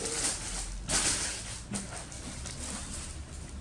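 Tissue paper rustling and crinkling as it is pulled back inside a shoe box, in irregular bursts, the loudest about a second in, then softer rustling.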